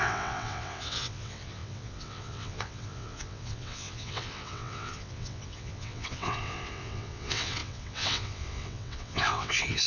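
Hard plastic casing of a small USB aquarium air pump creaking, scraping and clicking as hands twist and pry at it to take it apart. A rasping scrape comes about a third of half a second in, then scattered clicks and more scraping in the second half.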